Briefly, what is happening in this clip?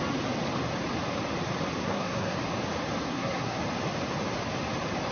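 Waterfall, a steady rush of falling water.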